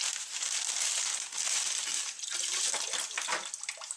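Water moving in a sewage pump pit and plastic sheeting crinkling as it is handled: a noisy rustle with small clicks that tails off toward the end.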